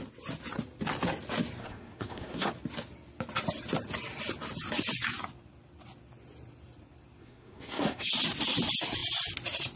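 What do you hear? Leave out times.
Cardboard box and packing being handled and torn open: irregular rustling, scraping and tearing with sharp knocks of cardboard, in uneven bursts.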